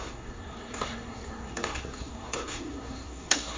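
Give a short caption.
A spatula stirring carrots and potatoes in tomato sauce in a frying pan.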